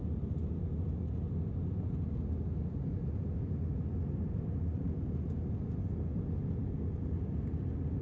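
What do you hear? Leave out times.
Steady low roar of an Airbus A320's engines and rushing air, heard from inside the cabin during the climb.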